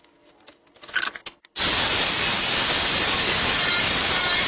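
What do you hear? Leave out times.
Handheld power jigsaw cutting notches in a thin OSB panel.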